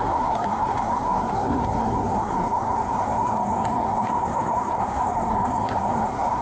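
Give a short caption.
Steady wind and road noise from a bicycle riding at speed, picked up by a bike-mounted action camera.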